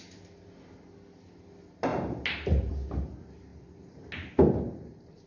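Knocks and thuds from play on a pool table: a sudden heavy impact about one and a half seconds in, a smaller knock a second later, and a sharper, louder knock near the end.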